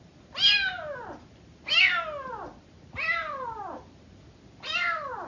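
Siamese kitten meowing four times, about a second and a quarter apart, each call falling in pitch.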